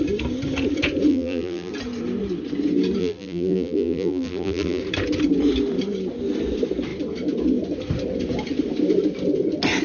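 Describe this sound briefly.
Many racing-pigeon cocks cooing together, a dense, continuous chorus of overlapping low coos. The cocks are calling to their hens from the nest bowls, roused in courtship.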